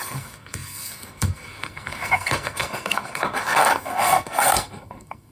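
Stiff paper and card packaging being handled and opened: irregular rustling, scraping and crinkling with a few sharp crackles, loudest from about two to five seconds in.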